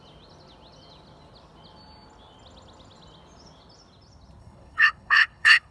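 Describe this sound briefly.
Turkey calls.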